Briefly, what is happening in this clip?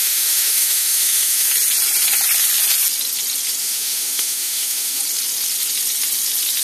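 Meat patties frying in hot oil in a steel pan, a steady sizzle throughout.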